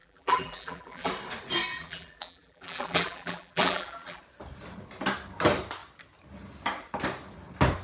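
Metal spoon clinking and scraping against a ceramic bowl while eating from it: about a dozen sharp, irregular knocks with a brief ring.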